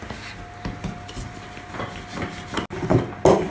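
Pastry dough being rolled out with a wooden rolling pin on a wooden board: scattered light knocks and rubbing, with one sharp knock about three seconds in.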